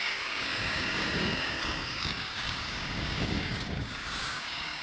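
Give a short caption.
Single-cylinder four-stroke engine of a 1989 Yamaha Moto 4 250 ATV running under way, its revs rising and falling several times as it is ridden over snow.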